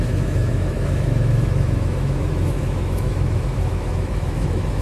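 Diesel engines of parked intercity coaches idling, a steady low rumble.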